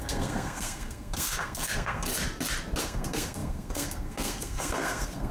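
Handheld tape runner drawn in short strokes across white cardstock, with paper being handled: a quick run of brief scraping strokes, about three or four a second, laying adhesive on a card base.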